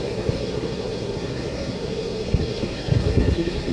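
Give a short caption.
An engine idling with a steady hum.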